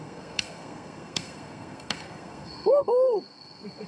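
A heavy chopping knife striking firewood: three sharp chops, less than a second apart. About three seconds in there is a loud, short, two-syllable voice-like call, and a steady high insect trill sets in.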